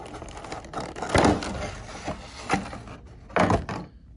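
Rigid clear plastic blister tray of a trading card box being handled: a few hollow plastic knocks and rattles, the loudest about one and a half seconds in and a short cluster near the end.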